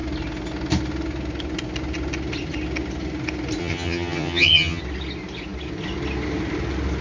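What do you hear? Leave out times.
Steady mechanical hum over a low rumble, like an idling engine or machine.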